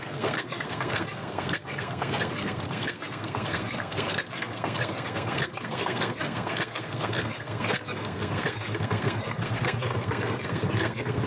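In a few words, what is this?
stationary engine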